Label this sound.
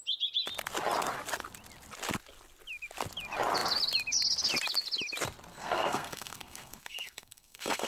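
trowel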